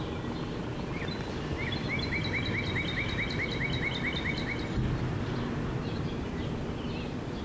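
A songbird sings a fast run of about a dozen repeated short notes, about four a second, over steady outdoor background noise, with a single dull thump about five seconds in.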